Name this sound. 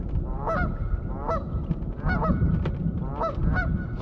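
goose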